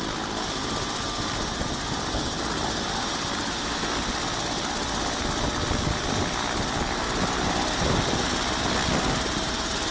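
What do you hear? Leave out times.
Turbine helicopter running on the ground with its main rotor turning.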